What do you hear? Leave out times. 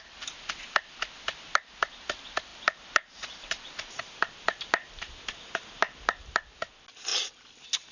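Wooden pestle pounding dried red chilies in a clay mortar.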